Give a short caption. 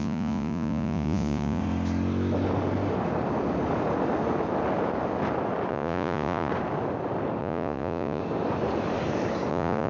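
Wind rushing over the microphone of a moving motorcycle.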